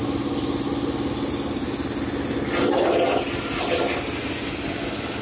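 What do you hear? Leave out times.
CNC plasma cutter cutting steel sheet: a steady hiss of the plasma arc and its compressed air over a low steady hum.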